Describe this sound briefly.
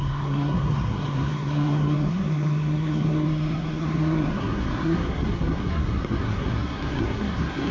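Small motorcycle engine running steadily while riding along a road, heard from on the moving vehicle.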